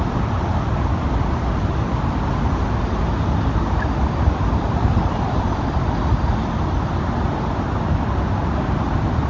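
Strong wind buffeting the microphone: a steady, rumbling rush without a break.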